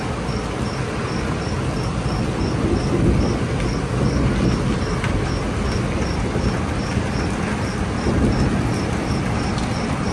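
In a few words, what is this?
cricket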